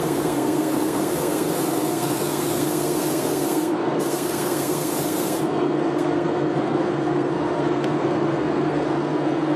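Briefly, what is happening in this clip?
Gravity-feed paint spray gun hissing with compressed air each time the trigger is held.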